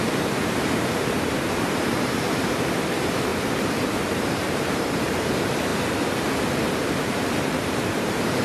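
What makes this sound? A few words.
river rapids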